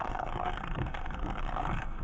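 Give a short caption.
Car cabin noise while driving slowly on a rain-soaked road: a steady low engine and tyre rumble.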